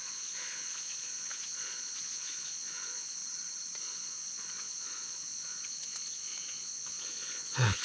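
Steady chorus of rainforest insects, a constant high-pitched shrill. Near the end a brief louder, lower sound cuts in.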